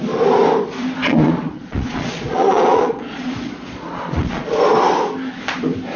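Hard breathing: a heavy exhale about every two seconds from a person doing jumping exercises, with a couple of dull thuds of bare feet landing on the floor.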